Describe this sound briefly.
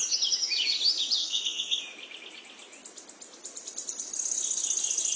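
Birds chirping and trilling in quick repeated phrases over a faint hiss, with a higher, even trill late on that could be a bird or an insect.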